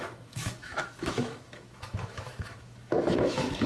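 Small gift items being put back into a cardboard box with light knocks and rustles, then a louder scraping rub from about three seconds in as the cardboard lid is pushed down onto the box.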